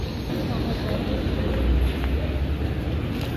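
Street background noise: a low steady rumble of city traffic, with faint voices of passers-by.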